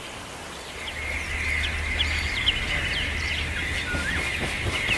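Marsh ambience of birds calling: many short chirps over a steady high drone, starting about a second in, with a low rumble underneath.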